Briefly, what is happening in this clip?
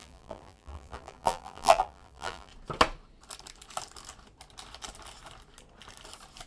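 A cardboard trading-card box being torn open by hand and its foil-wrapped packs pulled out.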